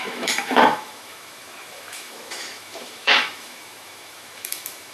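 Small hard parts being handled during spinning-reel repair work. A cluster of clicks and knocks comes early, a single sharp knock follows about three seconds in, and a few faint high ticks come near the end.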